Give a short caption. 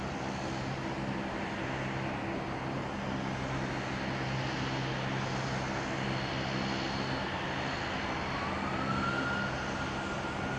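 Airbus A320-214's twin CFM56-5B turbofan engines running at idle thrust as the jet taxis onto the runway: a steady engine hum.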